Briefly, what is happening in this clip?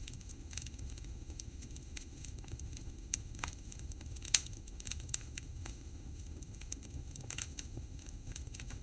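Wood campfire crackling, with irregular sharp snaps and pops over a low steady rumble.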